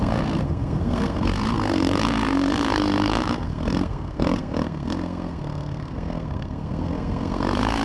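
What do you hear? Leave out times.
Dirt bike engine revving hard, its pitch rising and falling with the throttle and gear changes, heard from a camera mounted on the bike.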